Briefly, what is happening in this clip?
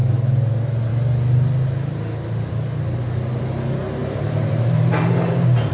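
Steady low hum of the aquarium's pump or filter.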